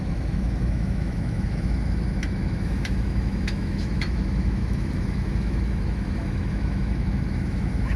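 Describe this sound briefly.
Heavy diesel engines of farm tractors and a truck running steadily at low revs, a constant low rumble.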